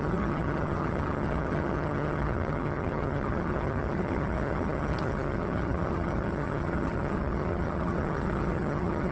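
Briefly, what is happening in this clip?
Lyric Graffiti e-bike's hub motor whining in a steady tone over road and wind noise.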